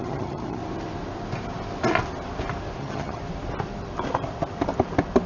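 Water dripping from a plastic gold pan lifted out of a tub of water: a quick run of plinks into the water, about four a second, starting about two-thirds of the way in. Earlier there is a single short knock over a faint steady background hum.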